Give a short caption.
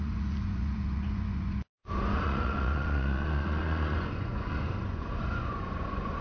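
Vehicle driving along a dirt highway, with steady low engine and road rumble.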